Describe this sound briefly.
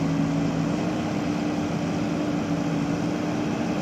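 Diesel engine of a JCB backhoe loader running steadily under load while the rear backhoe arm digs through concrete rubble.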